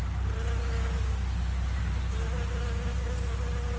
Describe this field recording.
another windy day at abandoned farms